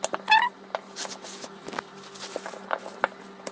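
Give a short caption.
Light taps and clicks of a rolling pin and hands working dough on a silicone baking mat, over a steady low hum.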